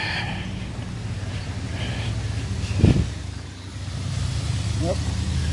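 Car traffic on a wet street: a steady low engine and road rumble that grows slowly louder near the end, with a single thump about three seconds in.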